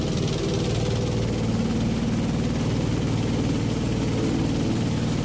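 Motorboat engine running steadily at an even pitch, a constant low drone.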